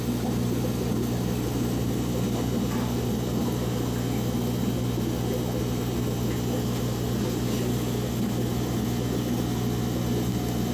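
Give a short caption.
Steady electric hum of an aquarium air pump, even and unchanging, with the low fizz of bubbles rising from an air-stone curtain in the tank.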